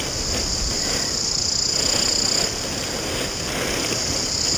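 Steady high-pitched insect chorus, crickets by its sound, easing off for about a second in the middle and then rising again. Faint rustling of paraglider lines and fabric being handled lies underneath.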